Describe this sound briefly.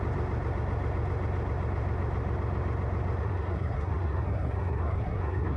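A heavy truck's engine running steadily at low speed, heard from inside the cab, with a strong low hum.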